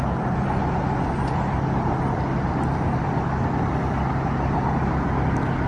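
Steady low drone of a boat's engine out on the water: a constant low hum with an even wash of noise over it.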